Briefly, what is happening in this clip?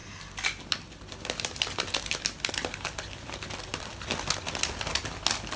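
Calico cat wrestling a feather wand toy on a tiled floor.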